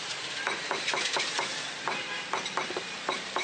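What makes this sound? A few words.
knife chopping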